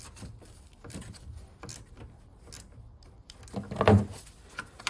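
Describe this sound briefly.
Hand tools clicking and clanking on a car battery's terminal and hold-down clamp.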